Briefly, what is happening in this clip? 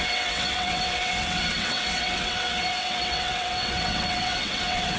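Corded stick vacuum cleaner running steadily as it is pushed over a wood floor, with a constant high motor whine.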